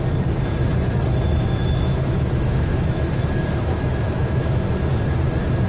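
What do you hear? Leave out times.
A tour coach in motion, heard from inside the cabin: a steady low engine hum and road noise, with a few light clicks.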